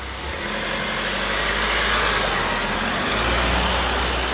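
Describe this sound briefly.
A panel van driving slowly past at close range.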